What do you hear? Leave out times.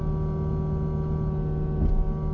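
Engine of a steel-tracked land-clearing machine running steadily at an even pitch, with a few short knocks scattered through.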